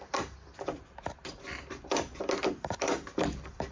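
A metal barrel-bolt latch on a Murphy bed being worked by hand, making a string of irregular clicks and knocks, the loudest about two seconds in. The bolt is not yet sliding home into its keeper, and it is hard to do one-handed.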